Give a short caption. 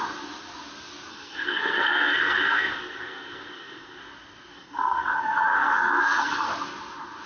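Slow, deep breaths, soft but clearly audible.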